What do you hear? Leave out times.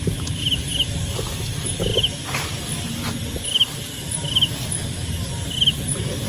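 Outdoor ambience: a low steady rumble.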